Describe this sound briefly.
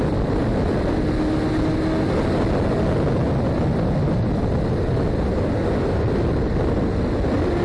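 Sport motorcycle riding at road speed, its engine pitch rising several times as it pulls through the gears, under a heavy, steady rush of wind on the microphone.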